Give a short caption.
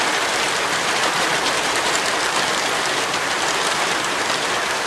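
Steady rain, an even hiss with no breaks and no single drops or knocks standing out.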